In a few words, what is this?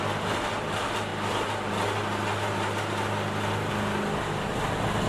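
truck engine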